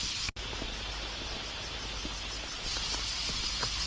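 Chorus of cicadas droning steadily as a high, even hiss. It cuts out briefly about half a second in and swells again about three seconds in.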